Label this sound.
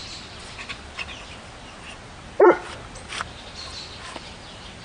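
dog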